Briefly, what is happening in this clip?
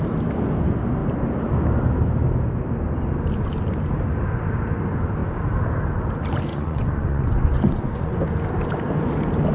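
Lake water lapping and slapping against a moving kayak's hull in a steady rush, with scattered small splashes and clicks.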